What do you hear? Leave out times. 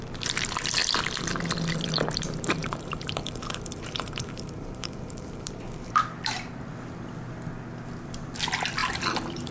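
Bean soup being ladled from a large metal pot into ceramic bowls: liquid pouring and dripping.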